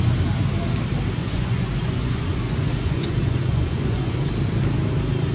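Steady low background rumble, after a brief drop to silence at the very start.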